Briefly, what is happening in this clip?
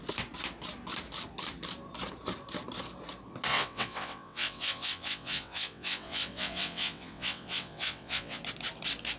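Toothbrush bristles scrubbing a graphics card's circuit board, cleaning off corrosion.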